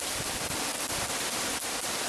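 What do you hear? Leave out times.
Chicken wings grilling over glowing charcoal: sizzling with many sharp crackles and pops.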